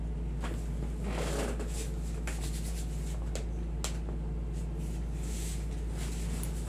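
Scattered soft clicks and a brief rustle of hands moving over skin, hair and clothing, the rustle about a second in, over a steady low hum.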